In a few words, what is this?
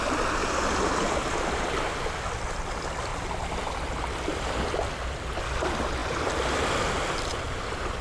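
ocean waves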